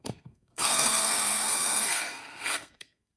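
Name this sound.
cordless screwdriver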